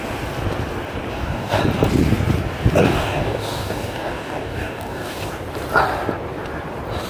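Wind noise on the microphone, with a few scuffs and knocks as a climber moves over rock, one sharp knock about two and a half seconds in.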